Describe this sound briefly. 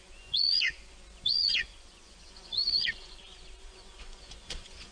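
Golden eagle calling.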